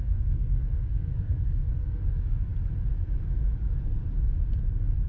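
Car cabin noise while driving slowly on a rutted dirt track: a steady low rumble of engine and tyres, with a few light clicks and rattles.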